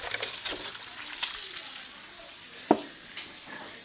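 A foam egg carton being handled as an egg is taken out: a sharp click right at the start, light crackling and tapping over the next second, and another sharp click about three seconds in.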